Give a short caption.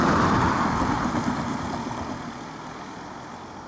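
An Audi hatchback driving past on the road.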